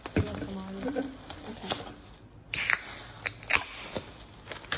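Plastic takeaway bag rustling and crinkling as ramen bowls are unpacked. About halfway through, an aluminium soda can's ring-pull is cracked open with a short, loud hiss, followed by a few sharp clicks.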